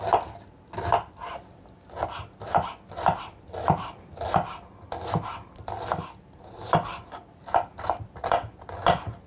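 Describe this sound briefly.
Kitchen knife chopping an onion on a wooden cutting board.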